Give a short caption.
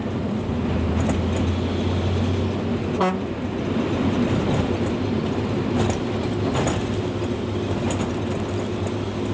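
Hino 500 truck's diesel engine running, heard from inside the cab on a rough dirt road, with scattered knocks and rattles from the cab over bumps.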